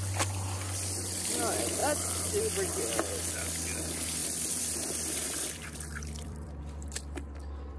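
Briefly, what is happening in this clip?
Garden hose spraying water onto a wet tie-dyed cotton onesie in a plastic tray, rinsing out the dye.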